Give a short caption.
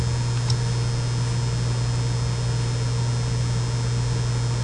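Steady low electrical hum.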